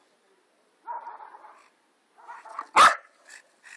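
Belgian Malinois puppy vocalising, with two quieter sounds and then a single loud, sharp bark about two and a half seconds in.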